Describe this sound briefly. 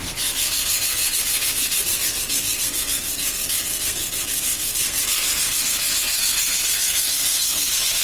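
Green abrasive pad scrubbed hard back and forth on the steel of a knife blade.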